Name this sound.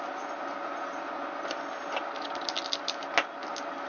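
lobster shell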